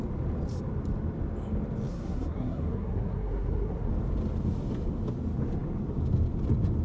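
Car driving at low speed, heard from inside the cabin: a steady low rumble of engine and road noise.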